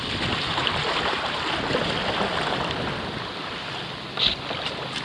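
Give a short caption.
Water rushing and lapping along the hull of a sailing kayak under way.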